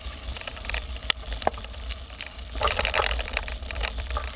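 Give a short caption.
Mountain bike climbing a gravel road: tyres crunching over the gravel, with scattered clicks and rattles from the bike, over a steady low rumble of wind on the microphone.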